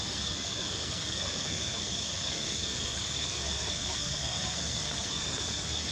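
Steady outdoor background: a constant high-pitched hiss over a low rumble, with faint distant voices.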